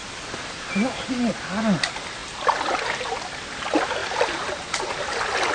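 Three short wordless vocal sounds about a second in, then scattered rustling and scraping of leaves, twigs and bark as someone clambers along a fallen log by a creek.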